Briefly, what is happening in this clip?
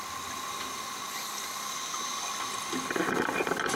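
Underwater sound as picked up by a camera in its housing.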